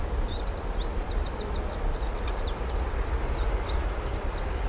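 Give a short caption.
Low, steady rumble of a Boeing 737-700 jet slowing on the runway after touchdown, heard from afar. Over it a small songbird sings high chirps and fast trills throughout.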